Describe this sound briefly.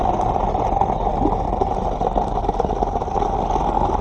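Coconut water boiling violently under molten metal poured into a coconut.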